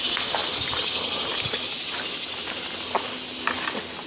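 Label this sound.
insects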